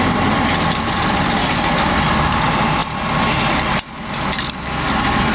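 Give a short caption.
An engine idling steadily.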